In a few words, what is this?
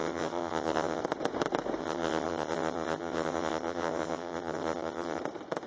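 fireworks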